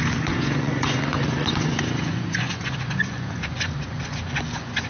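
A basketball bouncing and players' sneakers striking an outdoor asphalt court: several sharp knocks in the first two seconds, then fainter, scattered ones, over a steady low hum.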